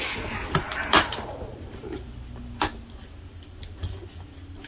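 Sharp plastic clicks from a motherboard's stiff RAM slot retention latches being forced open and a memory module handled. One loud click comes about a second in and another about three seconds in, with a few faint ticks between.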